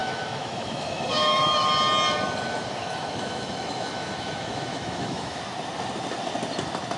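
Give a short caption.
Coaches of an Indian Railways express train passing at speed: the steady rumble and rattle of wheels on rail.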